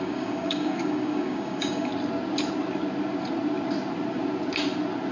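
Steady hum of a ventilation fan, with scattered faint clicks and mouth sounds as a pineapple chunk is taken from a glass bowl and chewed.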